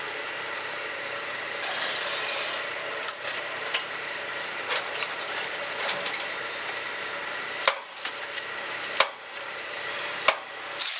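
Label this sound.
block making machine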